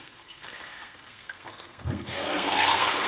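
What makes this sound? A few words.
water splashing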